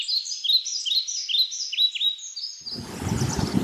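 Birdsong: a rapid run of short, high chirps, about three a second and layered at a few pitches, lasting nearly three seconds and then stopping, followed by faint steady background noise.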